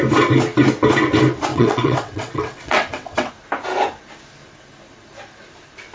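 Kitchen knife chopping fresh dill on a plastic cutting board: a fast, even run of chops, then a few single knocks and the chopping stops.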